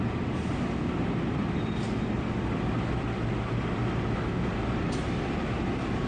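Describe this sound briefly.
GE-built CC 204 diesel-electric locomotive hauling a passenger train slowly past.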